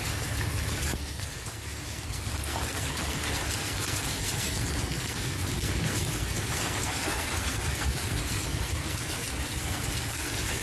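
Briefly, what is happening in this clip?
Steady rain falling on wet asphalt, an even hiss flecked with the ticks of single drops.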